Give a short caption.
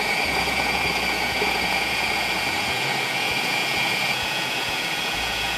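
Electric food processor motor running with a steady whine, chopping raw chicken breast and bacon into a smooth paste.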